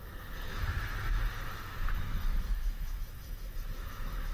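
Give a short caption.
Wind buffeting the microphone: an uneven low rumble that swells and drops, with a steady hiss above it.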